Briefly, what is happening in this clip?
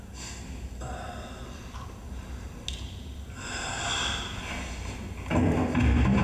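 Film soundtrack playing through a hall's speakers.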